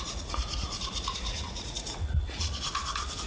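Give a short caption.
Manual toothbrush scrubbing teeth through toothpaste foam, a fast, continuous wet rasp close to the microphone. A few dull low bumps stand out here and there, about half a dozen of them.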